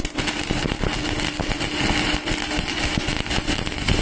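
Stick (MMA) welding arc from a thick 10-gauge electrode on a steel plate, fed by a Bridge 200 MMA mini DC inverter welder: the arc strikes, then crackles and sputters steadily with frequent sharp pops over a steady low hum. A 10-gauge rod is at the top of this small machine's range, which is meant for 12 and 14-gauge rods.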